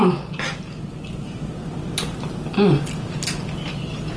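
Close-up eating sounds: a few sharp clicks from a wooden fork, and wet chewing. Two brief falling hums of enjoyment come from the eater, one at the start and one about three seconds in.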